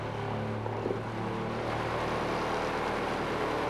In the Park, Sound from the construction site
Zoom H2n MS+ XY